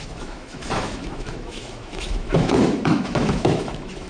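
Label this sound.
padded stick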